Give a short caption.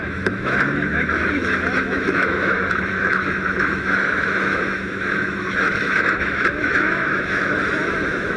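Fire hose nozzle spraying a water-and-foam stream onto a burning pickup truck, a steady loud hiss, over the steady drone of a fire engine's pump engine.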